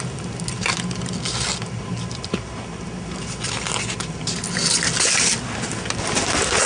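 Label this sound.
dough handling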